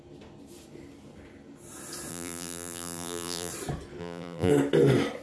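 Bathroom sink tap running for about two seconds, then shut off. Shortly after come two short, loud sounds about half a second apart.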